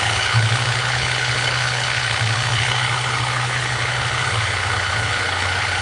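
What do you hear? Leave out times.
A 320 W Makita electric hedge trimmer running on test, its motor and reciprocating blades making a steady buzz. The low hum shifts slightly in pitch a couple of times.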